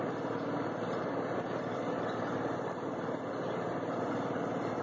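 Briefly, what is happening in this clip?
International Harvester 1256 tractor's turbocharged six-cylinder diesel running steadily under load while pulling a disc chisel through the soil.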